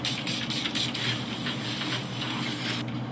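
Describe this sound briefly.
Close-up packaging sounds: small plastic bags and paper rustling, with sharp clicks of bracelets being handled and set down on a countertop, ASMR-style.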